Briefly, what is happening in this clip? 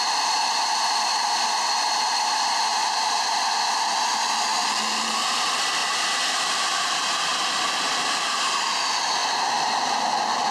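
Dassault Mirage 2000D's SNECMA M53 turbofan running on the ground during pre-takeoff checks.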